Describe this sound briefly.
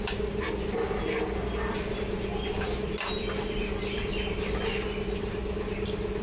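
Steady low hum, with a few sharp clicks and knocks as the electric sewing-machine motor and its belt and pulley are handled.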